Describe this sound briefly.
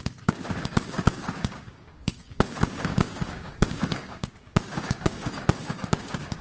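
Fireworks display: many sharp bangs and pops from bursting aerial shells in dense, near-continuous volleys.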